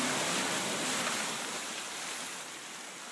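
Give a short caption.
Muddy pond water rushing and splashing against the side of a Chevy Z71 pickup as it drives through.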